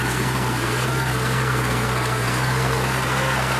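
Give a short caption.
Diesel engine of a modified Kubota DC70 rice combine harvester running at a steady speed, an even drone that holds one pitch throughout.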